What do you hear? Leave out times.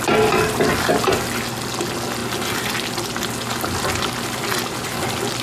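Thick tomato and onion sauce simmering in a pot with a steady low sizzle. A few knocks of the wooden spoon and glass bowl against the pot as gizzards are scraped in.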